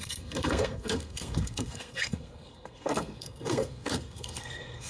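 A car's outside door handle and latch being worked, giving a run of about seven sharp clicks and clacks, with keys jangling in the same hand.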